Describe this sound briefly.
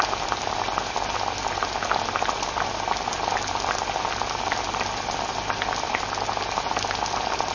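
Chilli bubbling steadily as it cooks, many small pops over a steady low hum.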